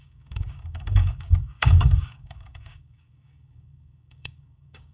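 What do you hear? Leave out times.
Typing on a computer keyboard.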